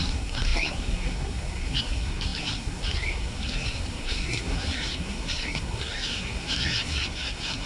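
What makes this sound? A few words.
birds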